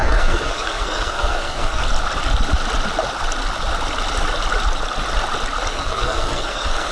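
Creek water running over a shallow rocky riffle: a steady rush.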